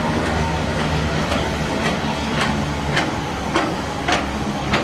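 Freight train of empty flat wagons rolling past with a low rumble. From about one and a half seconds in, the wheels click in a steady rhythm, about two clicks a second.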